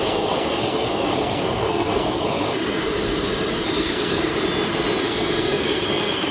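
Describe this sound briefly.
Ka-52 attack helicopters running on the ground, heard in several cut-together clips.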